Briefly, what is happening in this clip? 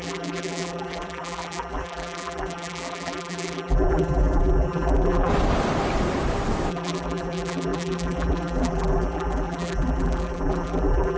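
Steady heavy rain with thunder.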